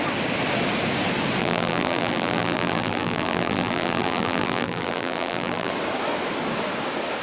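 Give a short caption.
Whitewater of LeHardy Rapids on the Yellowstone River rushing steadily.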